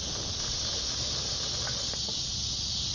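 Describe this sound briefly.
Steady high-pitched chorus of summer insects with a fast, fine pulsing, over a low steady rumble.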